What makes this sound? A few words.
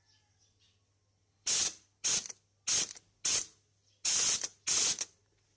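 ratchet wrench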